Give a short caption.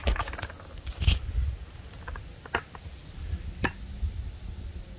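Scattered clicks and knocks from a floor pump's hose, head and fittings being handled.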